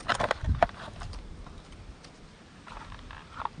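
Hard plastic clicks and taps in the first second, then quieter handling rustle, as a new camera in a clear plastic sleeve is pried out of its moulded plastic packaging tray.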